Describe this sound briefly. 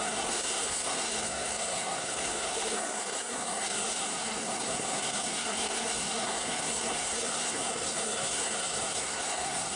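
Eurocopter AS350 B2 Esquilo helicopter running with rotors turning: a steady high turbine whine over the rotor's drone. Late on the low rotor sound grows fuller as the helicopter lifts off into a hover.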